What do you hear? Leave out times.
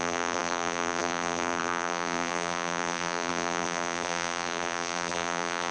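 Outdoor ambience: a steady, high-pitched insect drone with frequent short, falling bird chirps over it, above a low wash of background noise.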